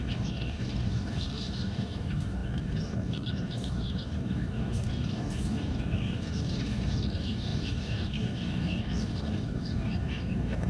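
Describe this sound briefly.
Small birds chirping and trilling again and again in short bursts, over a steady low background rumble.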